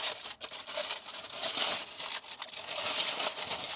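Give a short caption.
Aluminium foil liner being pulled out of a barbecue tray and scrunched up by hand: continuous crinkling with many sharp little crackles.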